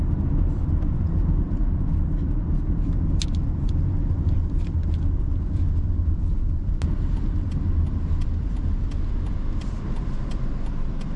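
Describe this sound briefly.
A car driving: a steady low rumble of engine and road, with scattered light rattles and clicks.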